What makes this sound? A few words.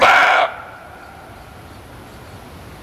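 muntjac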